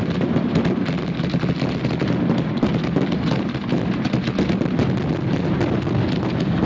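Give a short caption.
Fireworks finale fired at close range: a dense, continuous barrage of rapid launches and bangs.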